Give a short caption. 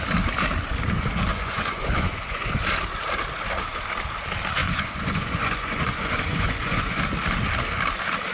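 Lego train's Power Functions motor running with a steady whine, its plastic wheels rattling and clicking along the Lego track, heard close up from a camera riding on the train. Wind rumbles on the microphone throughout.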